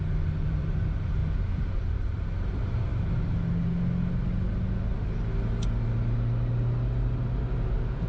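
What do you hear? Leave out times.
Suzuki Vitara's diesel engine and road noise inside the cabin while driving at low speed.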